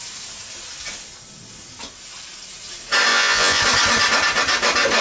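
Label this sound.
steam engine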